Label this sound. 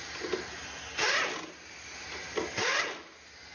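air blow gun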